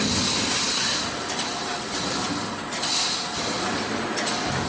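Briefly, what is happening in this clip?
Automatic wire mesh welding machine running: repeated sharp clicks and knocks over a steady machine noise.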